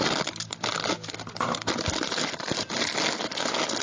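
Thin plastic toy packet being crinkled and torn open by hand: a dense, irregular crackling with sharper snaps here and there.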